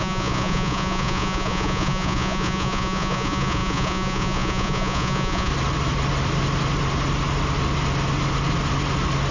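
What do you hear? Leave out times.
Helicopter running steadily: a loud, constant low hum and a higher steady tone over a dense rush of noise.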